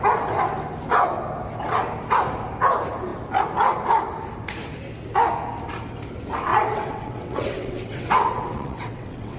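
Presa Canario barking in a rapid, irregular series of more than a dozen sharp barks as it lunges on the leash at a decoy waving a rag, the aggressive barking of protection training.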